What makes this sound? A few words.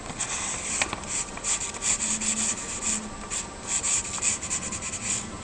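pencil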